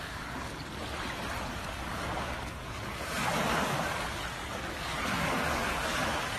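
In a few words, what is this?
waves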